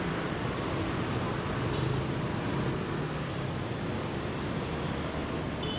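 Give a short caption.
Street traffic: engines and tyres of cars and motor scooters passing on a busy city road, a steady rumble.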